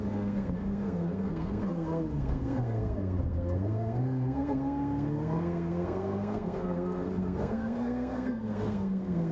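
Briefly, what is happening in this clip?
Renault Clio FA7 rally car engine heard from inside the cockpit, working hard: the revs climb and fall back in steps with each gear change.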